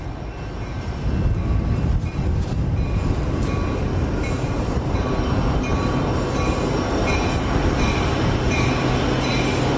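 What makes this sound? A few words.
freight train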